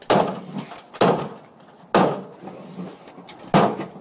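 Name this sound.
microwave oven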